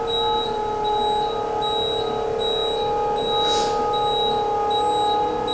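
Electric drive motor of a rollover pool dining table running steadily as the tabletop rotates over, a constant whine-like hum. A faint, rapidly repeating high beep pulses over it.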